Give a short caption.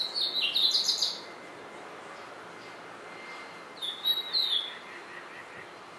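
Male house finch singing.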